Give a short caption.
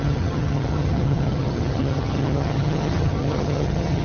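Ocean surf breaking and washing up the beach: a continuous rush of waves that swells and eases.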